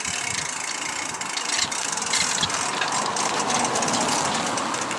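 Bicycle freewheel hub ticking rapidly as the bike coasts, over a steady rushing noise.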